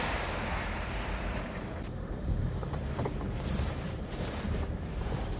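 Chrysler Grand Voyager minivan driving slowly, its engine and tyres giving a low steady rumble, with a few sharp crackles in the second half.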